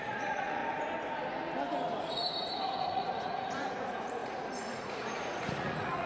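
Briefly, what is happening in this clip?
A futsal ball being kicked and bouncing on the wooden court of a large, echoing sports hall, with players' voices calling during play.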